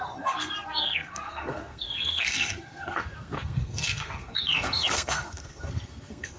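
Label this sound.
bird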